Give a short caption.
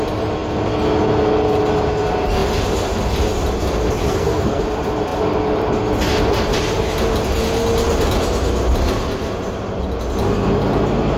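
Inside a 2021 Gillig Low Floor 40-ft transit bus under way: its Cummins L9 diesel and driveline running with steady road rumble and a wavering whine.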